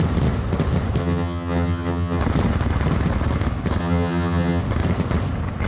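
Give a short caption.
Valencian mascletà firecrackers going off in a dense, unbroken barrage of rapid bangs, with aerial shells bursting overhead.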